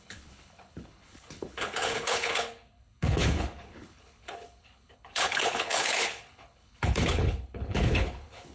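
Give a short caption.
BORA Speedhorse folding sawhorses being set up: clacks and clicks as the quick-release legs swing out and lock, and heavy thuds as the sawhorses are set down on a concrete floor. The noise comes in several loud bursts with quieter clicking between them.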